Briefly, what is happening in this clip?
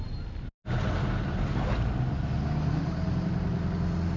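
A steady low engine hum of an engine idling, with wind noise on the microphone.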